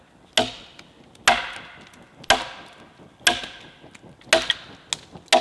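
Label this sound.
axe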